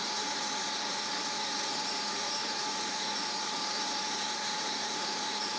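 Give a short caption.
Paper slitting-rewinding machine for release paper running at a steady speed: a constant mechanical hum with a steady whine through it.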